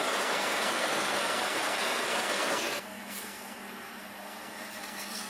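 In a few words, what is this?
blowtorch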